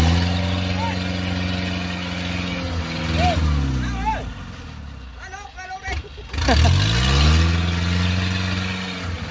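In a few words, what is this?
tracked vehicle engine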